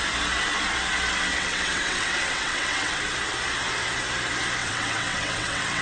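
A loud, steady machine noise with a low hum underneath, starting suddenly.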